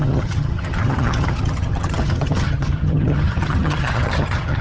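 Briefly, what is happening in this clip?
Canyon Strive enduro mountain bike riding fast down a rough trail: tyres crunching over stones and the bike rattling and knocking, many short clatters in a row, under a steady rumble of wind on the microphone.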